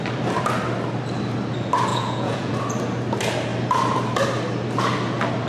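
Pickleball rally: paddles striking the hollow plastic ball back and forth, a string of sharp hollow pocks about one or two a second.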